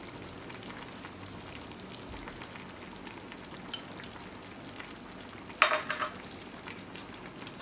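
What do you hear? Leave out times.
Sukiyaki broth simmering in a clay pot with a soft, steady sizzle.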